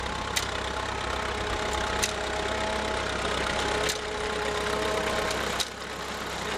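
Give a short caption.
1940 Fordson N tractor's four-cylinder side-valve engine running steadily as it pulls a binder cutting oats.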